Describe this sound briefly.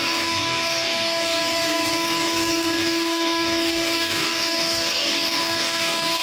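Jointer (surface planer) running with a steady hum while a wooden board is fed across its cutterhead.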